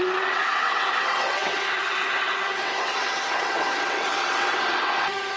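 Stanley FatMax cordless wet/dry vacuum run as an air blower: its motor spins up with a rising whine, then runs at a steady high pitch under a rush of blown air. It is blowing out the engine's glow plug area before the plugs are removed. About five seconds in, the air rush drops off while the motor keeps running.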